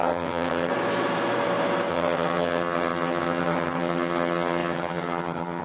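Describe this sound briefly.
TOS SN40C lathe running under power, its geared headstock and 7-1/2 hp main motor giving a steady, loud gear whine.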